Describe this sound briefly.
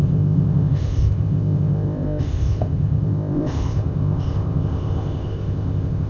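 Car engine revving hard and falling back again and again while drifting on ice, the pitch climbing and dropping with throttle and gear changes, with short sharp sounds between the revs.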